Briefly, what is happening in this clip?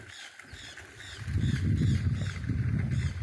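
Fish churning and splashing at the surface of a pond as they take thrown feed, the water 'boiling' with them.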